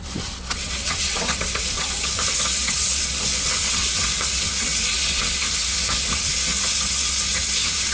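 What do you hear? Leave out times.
Green onions and thin-sliced pork belly frying in oil in a stainless steel wok, stirred with a wooden spatula that scrapes and taps against the pan.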